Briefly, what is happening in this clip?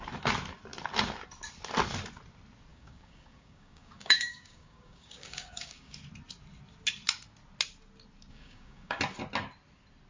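Hands handling product packaging.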